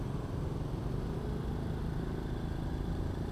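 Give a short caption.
Honda Astrea Star's small single-cylinder four-stroke engine running steadily as the motorcycle rides along, a continuous low drone with road noise.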